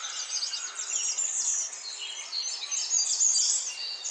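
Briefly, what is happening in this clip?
Birds chirping and singing, a steady run of quick, high trills and chirps.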